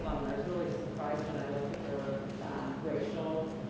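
Indistinct conversation between people talking away from the microphone, over a steady low hum.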